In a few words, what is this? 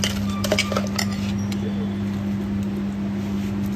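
spoon and bowl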